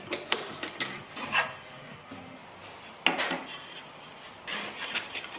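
Walnut boards handled on a wooden workbench: several sharp knocks and clicks, then pieces of wood rubbing and scraping against each other near the end.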